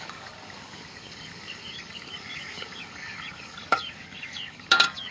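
Small birds chirping in quick, repeated short calls, then two sharp clinks of steel cooking utensils knocking together, about four and five seconds in, with a brief metallic ring.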